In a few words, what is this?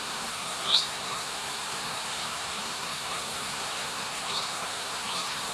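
animal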